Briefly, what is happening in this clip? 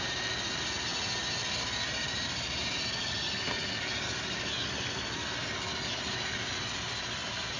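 Roomba robot vacuum running on carpet.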